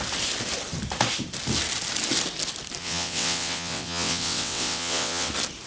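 A bag crinkling and rustling as it is handled and hung on a door handle, with a few light knocks mixed in.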